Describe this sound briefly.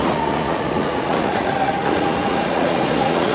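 New York City subway train pulling into an elevated station, its wheels clattering over the rail joints with scattered clicks.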